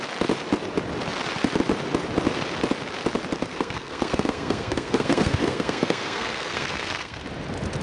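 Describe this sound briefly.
Aerial firework shells bursting in a display, with dense crackling from crackle stars.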